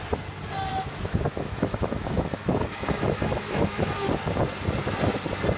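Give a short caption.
Wheel loader's diesel engine running steadily while it pushes a pile of seaweed.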